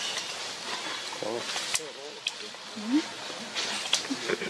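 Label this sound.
voice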